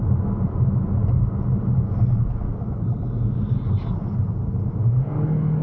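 Steady low rumble of a car's engine and tyres heard from inside the cabin while driving on a wet road, with a faint brief sound as oncoming vehicles pass about four seconds in.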